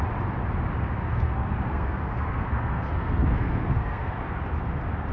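Wind buffeting the microphone outdoors: a steady, gusting low rumble with a hiss over it.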